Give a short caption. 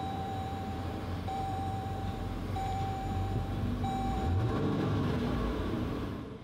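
Push-button start of a 2017 Jeep Grand Cherokee's 3.6-litre Pentastar V6, heard from inside the cabin: a click.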